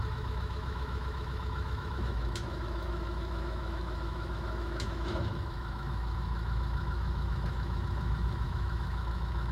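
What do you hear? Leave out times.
Hire cruiser's inboard diesel engine running steadily at cruising speed, heard from the helm.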